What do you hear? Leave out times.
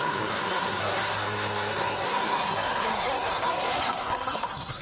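Allett Liberty cylinder mower with a dethatching cartridge running as it is pushed across the lawn.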